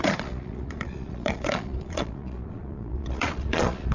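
Skateboard on concrete: sharp clacks of the board hitting the ground, coming in pairs about a quarter second apart three times, the loudest about a third of half a second in, over the low rumble of the wheels rolling.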